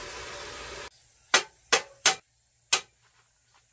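Gasless flux-core MIG welding on the M100 Plus multi welder: a steady hiss that stops about a second in, then four sharp metallic knocks over about a second and a half.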